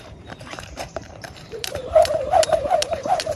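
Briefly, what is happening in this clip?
A thin jump rope whirring through the air and slapping the pavement in a quick, even rhythm as a child skips. It comes in several bouts with short breaks between them.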